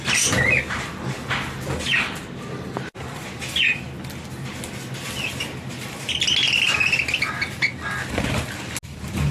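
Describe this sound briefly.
Budgerigars chirping in short calls.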